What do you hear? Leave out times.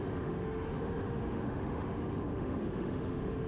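Aprilia RSV4 1100 Factory V4 engine heard onboard at speed.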